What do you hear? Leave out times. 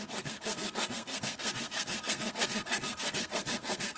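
A cleaver chopping greens on a wooden cutting board: fast, even strokes of the blade against the wood, with three short breaks.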